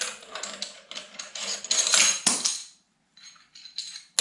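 Handling noise from the eyepiece adapters on the rear of a Celestron EdgeHD 11 telescope tube: a quick run of clinks and scrapes of metal and plastic fittings, loudest about two seconds in, with a short pause around three seconds before more clicking.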